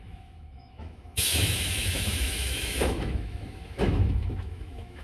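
A Tobu 8000 series electric train lets out a sudden loud hiss of compressed air from its pneumatic system, lasting under two seconds. Two heavy thumps follow about a second apart.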